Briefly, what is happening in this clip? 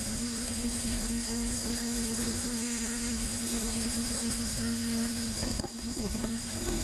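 Electric motors and propellers of an F550 hexacopter drone, heard from its onboard camera, whining steadily at one pitch.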